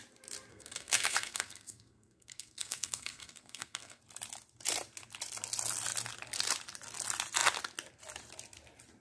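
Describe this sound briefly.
Foil wrapper of a Pokémon trading card booster pack crinkling and tearing as it is opened by hand.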